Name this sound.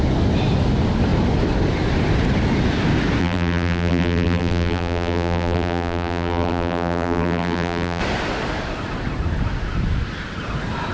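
surf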